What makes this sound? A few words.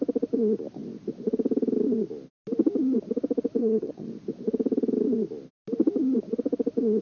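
bird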